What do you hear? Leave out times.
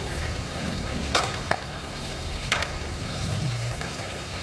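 Winged beans sizzling steadily as they fry in hot oil in a wok.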